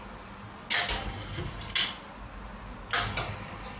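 Mechanism of a small Dolce Gusto capsule sealing machine clacking: five sharp clicks, some in quick pairs, about once a second.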